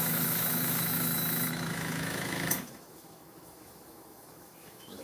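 Airbrush compressor running with a steady hum, with the hiss of air through the airbrush, which stops about one and a half seconds in; the compressor then shuts off abruptly about two and a half seconds in, after a click.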